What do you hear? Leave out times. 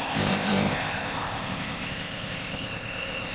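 Modified tractor's diesel engine revving hard.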